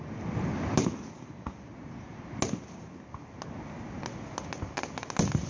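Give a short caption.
Aerial fireworks display.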